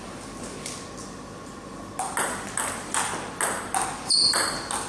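Table tennis rally: after a quiet pause while the serve is set up, the ball starts clicking off rubber paddles and the tabletop about two seconds in, about three hits a second. One louder hit a little past four seconds carries a brief high squeak.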